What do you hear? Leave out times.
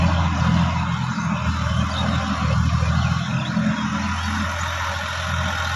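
Sonalika DI-50 RX tractor's diesel engine running steadily under load while it pulls a rotary tiller through dry soil.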